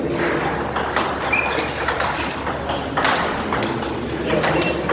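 Table-tennis rally: the celluloid-type ball clicks off the rackets and bounces on the Stiga table, a string of sharp, irregularly spaced clicks, some with a short high ring.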